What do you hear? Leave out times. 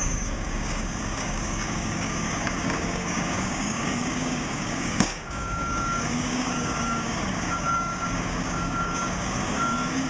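McNeilus Contender front-loader garbage truck maneuvering, its engine pitch rising and falling.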